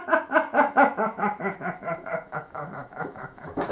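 A man laughing hard: a fast, even run of pitched "ha" pulses, about five a second, that sinks in pitch and fades away.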